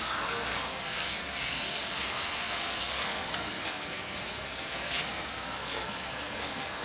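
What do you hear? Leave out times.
Handheld salon shower sprayer running water over hair into a shampoo basin.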